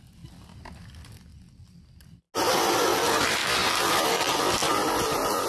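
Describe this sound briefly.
1/10 scale RC crawler driving over dry leaves and twigs: its small electric motor and gears run with a noisy buzz while the tyres crunch the litter.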